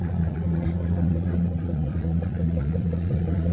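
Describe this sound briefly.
Boat engine running steadily: a loud, low, unbroken drone with a fast, even pulse.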